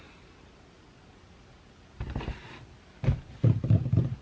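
Handling noise of a cardboard camera box being lowered and set down: a short rustle about two seconds in, then a few dull thumps and knocks a little after three seconds in.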